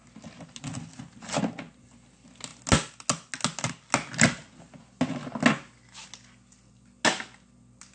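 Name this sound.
plastic bag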